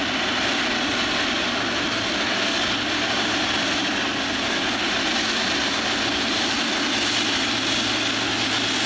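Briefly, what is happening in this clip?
Boeing 777-200F freighter's twin GE90 turbofans running at take-off thrust on the take-off roll: a loud, steady jet noise with a thin high whine over it.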